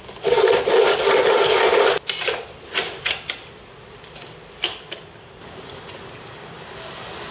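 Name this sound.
cloth rubbing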